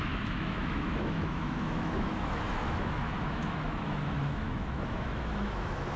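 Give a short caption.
Street traffic noise: a steady rumble of vehicle engines, with engine hum rising and fading now and then.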